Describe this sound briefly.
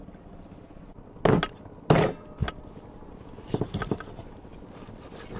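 Knife chopping on a wooden cutting board.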